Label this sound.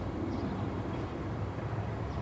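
dog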